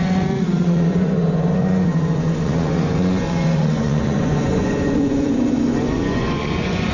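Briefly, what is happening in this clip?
Two-stroke racing moped engine with a variator running hard around the track, its note falling on each corner entry and climbing again on the exit, several times over.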